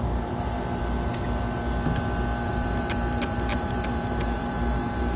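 Air-conditioning equipment running: a steady mechanical hum with several constant tones, with a few faint ticks in the second half.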